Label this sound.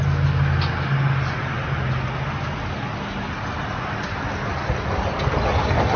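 vehicle engine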